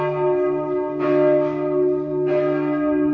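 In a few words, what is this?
church bell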